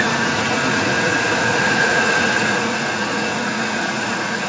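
Steady hum and air noise of laboratory equipment and ventilation, with a few faint steady tones. A short high squeak sounds right at the start.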